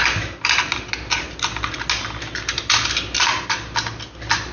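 Irregular plastic clicks and light knocks as a plastic AA battery holder is pushed and fitted into the battery compartment of a toy RC monster truck's chassis.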